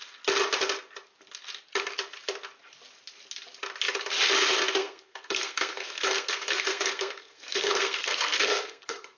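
Hard semi-hydro potting medium rattling and crunching against a plastic pot as an orchid's packed root mass is worked loose and lifted out. It comes in several bursts of dense clicking, the longest a little past the middle.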